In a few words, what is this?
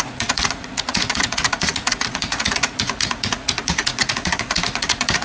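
keyboard typing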